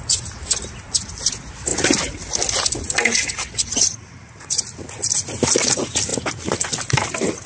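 Quick, irregular clicks and scuffs of two padded fighters sparring with a wooden stick and a shield: footsteps on the running track and light knocks. There is a brief lull just before halfway.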